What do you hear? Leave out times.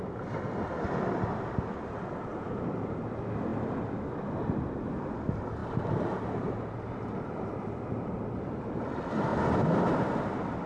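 Small waves breaking and washing up the beach in a steady rush, with wind buffeting the microphone. One wave surges noticeably louder late on.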